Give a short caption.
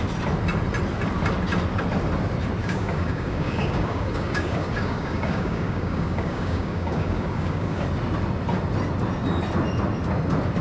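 Freight train rolling past: a steady, loud rumble of wagons with many wheel clicks over the rail joints.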